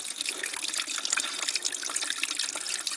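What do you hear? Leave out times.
A thin stream of water running and splashing steadily into a plastic water bottle held under it as the bottle fills.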